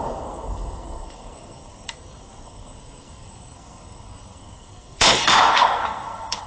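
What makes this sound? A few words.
rifle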